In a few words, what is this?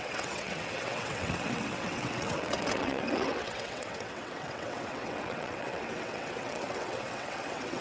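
miniature train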